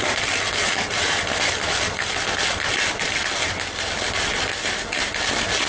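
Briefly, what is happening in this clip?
Stick (arc) welding: the electrode's arc crackling and spitting steadily as a square steel tube is welded to a steel plate.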